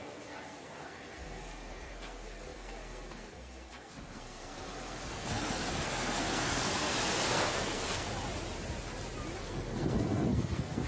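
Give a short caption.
Ocean surf washing around the shallows.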